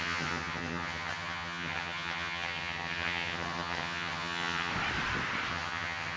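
Steady outdoor noise with wind buffeting the microphone.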